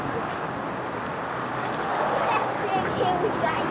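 Steady outdoor street noise from traffic, with faint, indistinct voices in the background.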